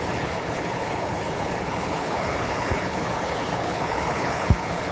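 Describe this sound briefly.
Sugar-and-vinegar syrup boiling hard in a pot on a gas stove, a steady hissing bubble, with a few faint clicks of a wooden spoon against the pot.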